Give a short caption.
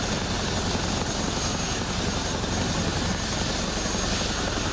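Boeing CH-47 Chinook's twin Lycoming T55 turboshaft engines and tandem rotors running steadily, a constant high turbine whine over a low rotor throb.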